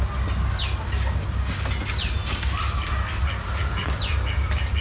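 A bird calling again and again, each call a short high whistle falling in pitch, roughly every one to two seconds, over a steady low rumble.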